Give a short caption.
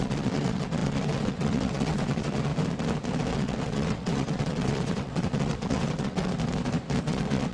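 Unbroken barrage of festival fireworks rockets bursting, the bangs so rapid and overlapping that they run together into a steady, dense rattle with no pause.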